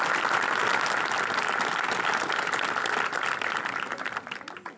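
A congregation applauding loudly, many people clapping at once; the clapping thins out and fades away over the last second or so.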